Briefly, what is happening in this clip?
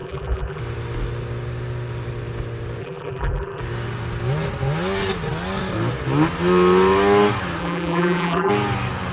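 Two-stroke snowmobile engine idling steadily.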